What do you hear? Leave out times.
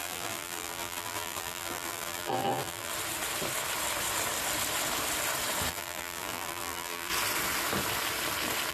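Yogurt-coated potato slices sizzling and frying in hot oil in a karahi while being stirred, with a few sharp knocks of the utensils against the pan.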